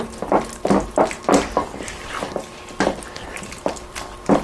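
A utensil knocking against a mixing bowl while stirring a thick cream cheese and mayonnaise mixture: light, irregular knocks, about two or three a second.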